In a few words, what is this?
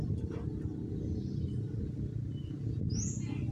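lovebird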